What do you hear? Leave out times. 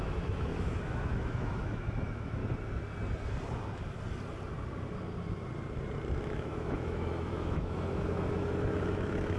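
Yamaha scooter's engine running while being ridden at road speed, a steady drone whose pitch drifts up and down a little.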